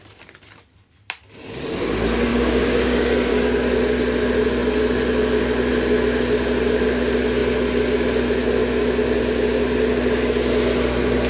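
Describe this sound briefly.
Electric fan switched on with a click, quickly rising to a loud, steady motor hum with the rush of moving air.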